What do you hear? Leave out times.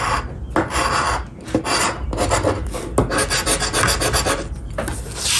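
A coin scraping the coating off a paper Ohio Lottery Hot 7's scratch-off ticket, in quick runs of short rasping strokes with brief pauses and a few sharp clicks.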